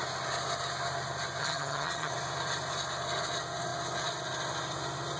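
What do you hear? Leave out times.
Diesel freight locomotive running steadily as it rolls slowly past, shoving a train of hopper cars: a constant low engine drone over the rumble of the moving train.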